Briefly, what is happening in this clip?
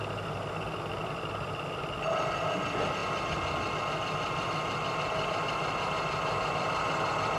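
Vertical milling machine with a roughing end mill side-cutting a bronze block.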